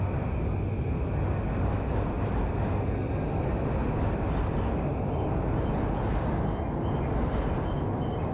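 Electric commuter train running alongside a busy station platform: a steady rumble with a faint whine that slowly rises in pitch, under the general hubbub of the platform.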